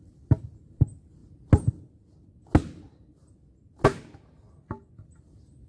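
Axe chopping wood: about seven sharp, unevenly spaced blows, the louder ones trailing off briefly.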